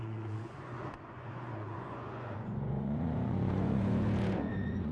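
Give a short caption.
A series of performance cars, among them a Mercedes-AMG A45 and Subaru WRX STIs, accelerating hard one after another as they pass, each engine note climbing in pitch as it revs up.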